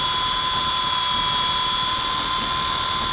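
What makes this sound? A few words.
RC helicopter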